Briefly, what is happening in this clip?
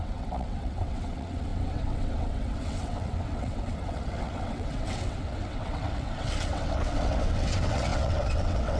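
Isuzu light truck's diesel engine working hard as the truck climbs a steep, rough dirt-and-gravel incline.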